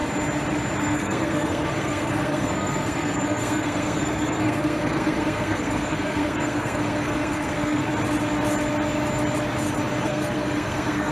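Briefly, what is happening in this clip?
Blown-film extrusion line for polyethylene shrink film running.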